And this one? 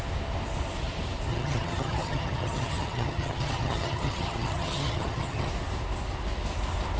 Interior>Exterior train arrives at overground station, get off and walk away, metro, underground, subway
overground, underground